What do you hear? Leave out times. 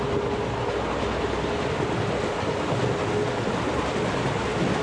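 Ride-on miniature train running along its narrow-gauge track with passengers aboard.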